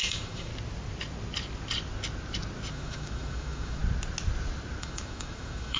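Small metallic clicks and scraping as a tank atomizer is screwed onto a Lost Vape Ursa Quest vape mod, with one sharp click just after the start and scattered faint ticks after it.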